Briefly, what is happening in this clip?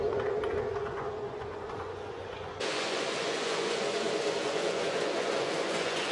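O scale model train running on the layout track: a steady motor hum with rolling wheel noise.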